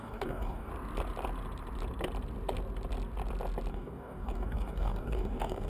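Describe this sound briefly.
Bicycle riding over rough road: steady tyre and wind noise on the microphone, with sharp rattling clicks from the bike and camera mount.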